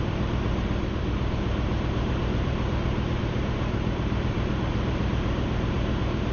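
Audi RS6's twin-turbo V8 idling steadily through its Akrapovič exhaust, an even low hum.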